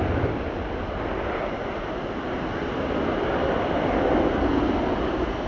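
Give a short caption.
F-15E Strike Eagle's twin jet engines in afterburner on takeoff: a loud roar that slowly fades with some swells as the jet climbs away.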